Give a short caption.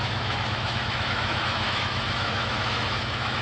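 Loaded rock train's aggregate cars rolling past on steel wheels: a steady, even rumble along the rail with a low steady hum underneath.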